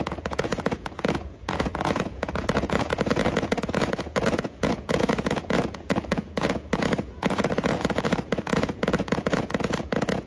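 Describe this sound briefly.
Aerial fireworks in a nonstop barrage: shell bursts and crackling stars following one another so fast that the bangs run together, with no pause, as in a fireworks finale.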